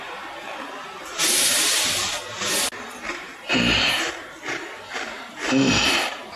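A person breathing: one long breath about one and a half seconds in, then two shorter, sharper breaths about two seconds apart.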